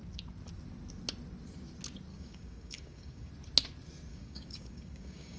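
Mouth sounds of a person tasting a spoonful of hot sauce: lip smacks and wet mouth clicks, a handful of short sharp ticks with the loudest a little past the middle, over a faint low hum.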